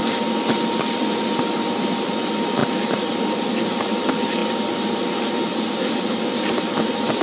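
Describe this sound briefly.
Steady background hiss with a faint steady whine, and a few faint light clicks and rubs from the aluminum touch-probe body and nose cap being handled and threaded together by hand.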